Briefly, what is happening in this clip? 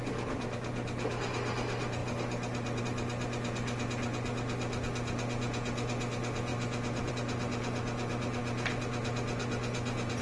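A steady, unchanging low machine hum.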